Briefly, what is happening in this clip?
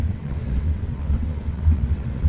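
Freight train of high-sided open-top gondola cars rolling past close by: a steady low rumble of steel wheels on rail, with scattered faint clicks.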